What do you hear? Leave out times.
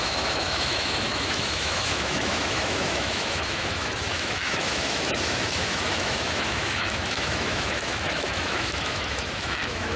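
Small waves washing onto a pebble-and-ice shoreline, with steady wind rumbling on the microphone.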